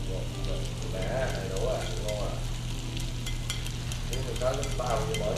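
Chopped lemongrass, chili, garlic and shallot sizzling in hot oil in a frying pan as they are scraped in from a plate with chopsticks. There is a steady hiss with scattered crackles throughout.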